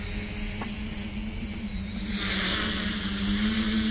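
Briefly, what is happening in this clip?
Electric quadcopter's motors and propellers whirring with a steady hum, getting louder as the drone flies in close, with a sweeping whoosh in the high part of the sound as it nears.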